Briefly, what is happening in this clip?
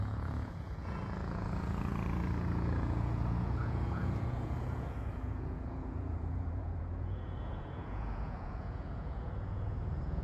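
Road traffic on a mountain road: vehicle engines swelling and fading as they pass.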